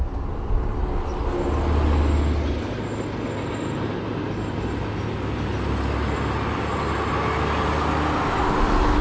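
Abarth 500C's 1.4-litre turbocharged four-cylinder engine running as the car drives along a road, with tyre and road noise. It gets louder near the end.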